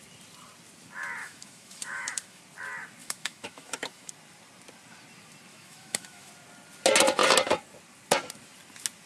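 Metal clatter of aluminium lids and idli plates knocking against large steamer pots, loudest a little past the middle, with a few lighter knocks around it. A bird calls three times about half a second in.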